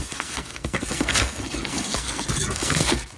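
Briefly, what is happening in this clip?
Bubble wrap and cardboard packaging rustling and crinkling, with many small sharp clicks, as hands rummage in a shipping box and lift out a boxed toy.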